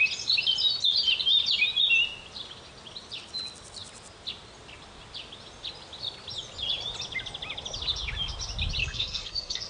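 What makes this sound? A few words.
bird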